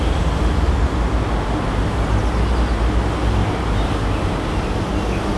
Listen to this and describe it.
Soundscapes > Urban
2025 04 11 18h08 - Quillan XY
Subject : XY recording of the bus stop center of Quillan Date YMD : 2025 04 11 18h08 Location : Quillan France. Hardware : Zoom H2n XY Weather : Processing : Trimmed and Normalized in Audacity. Notes : Facing north.
2025, Spring, Xy, April, Quillan, France